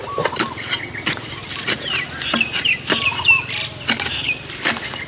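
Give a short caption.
An iron digging bar struck repeatedly into stony soil.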